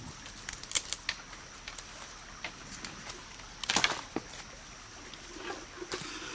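Scattered crackles and rustles of dry leaf litter and twigs under bare feet moving over a forest floor, in short irregular bursts, the loudest about three and a half seconds in.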